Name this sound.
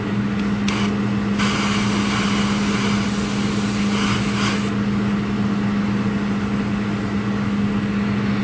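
airbrush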